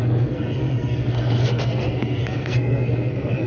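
Steady low hum of supermarket background noise, with faint voices wavering above it and a few light clicks.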